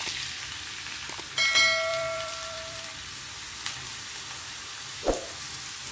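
Chopped onion frying in hot oil on a flat iron tawa: a steady sizzle. A bell-like chime rings about one and a half seconds in, and there is a single short knock near the end.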